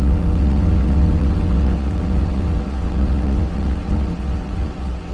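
Steady low electrical hum with several constant tones beneath it and faint room hiss.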